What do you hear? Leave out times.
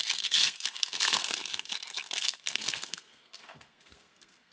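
Foil trading-card pack being torn open and crinkled by hand.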